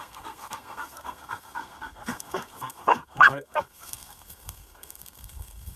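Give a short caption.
A Braque Francais pointing dog panting hard, in quick even breaths that grow louder as he comes close; he is overheated from working in hot weather.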